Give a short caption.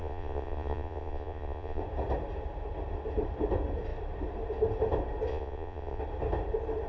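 Tobu 6050 series electric train, motor car MoHa 6169, running between stations: a steady rumble with the hum of its TM-63 traction motors, a tone that drifts slightly in pitch. Scattered clicks come from the wheels over rail joints.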